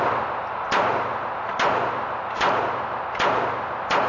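Six shots from a Taurus PT738 TCP .380 ACP pocket pistol, fired at an even pace a little under a second apart. Each report rings on and echoes in an indoor range.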